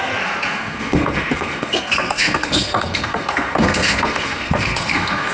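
Table tennis rally: the ball clicks sharply and quickly off the rubber bats and the table, starting about a second in with the serve. A couple of heavier thuds come in among the clicks.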